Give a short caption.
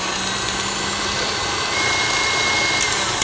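KitchenAid stand mixer's motor running steadily as its paddle creams softened butter until fluffy.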